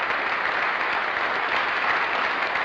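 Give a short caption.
An audience applauding steadily: many hands clapping in a dense, even ovation.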